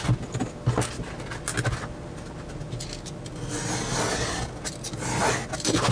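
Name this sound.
utility knife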